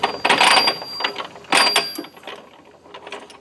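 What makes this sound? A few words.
gears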